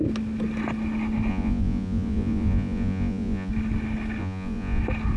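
Motorized banca's small engine running steadily underway: a constant drone with a fixed hum, over wind and water noise. A couple of short knocks in the first half-second.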